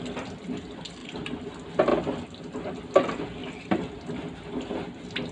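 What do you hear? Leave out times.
Kitchen tap running into a stainless steel sink.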